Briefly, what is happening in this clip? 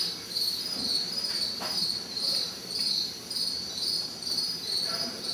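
Crickets chirping in a steady, evenly pulsed chorus.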